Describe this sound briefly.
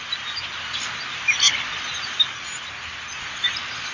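A huge flock of birds calling all at once, a dense chattering din of countless overlapping chips and squeaks with a few sharper calls standing out. It fades slowly as the flock settles.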